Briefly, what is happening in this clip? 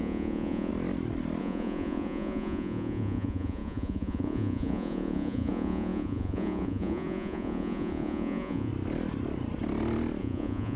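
Yamaha dirt bike engine running on the move, its note rising and falling with the throttle as the bike is ridden along a rough dirt trail, heard from on board the bike.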